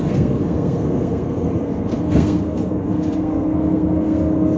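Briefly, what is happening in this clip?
MAZ-105 articulated city bus under way, heard from aboard: steady engine and drivetrain hum with a constant whine, and occasional knocks and rattles from the body.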